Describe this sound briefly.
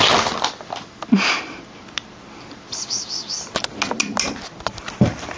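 Brown paper shopping bag rustling and crinkling in several short bursts.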